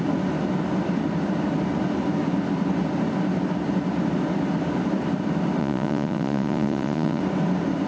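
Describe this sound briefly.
A loud, steady mechanical hum that stays the same throughout, with no separate impacts or voices.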